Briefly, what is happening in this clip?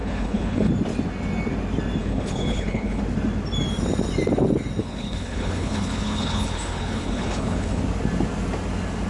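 Stainless-steel passenger coaches rolling slowly past, their wheels clicking and knocking irregularly over the rail joints. Short high wheel squeals come in now and then, over a steady low hum.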